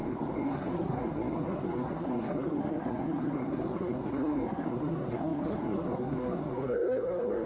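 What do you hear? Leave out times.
Airplane cabin noise in flight: a steady engine drone with a constant low hum over an even rushing noise, unchanging throughout.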